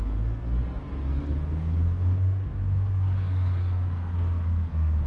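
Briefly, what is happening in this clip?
Road traffic at an intersection: cars running and passing, growing louder as the road gets nearer.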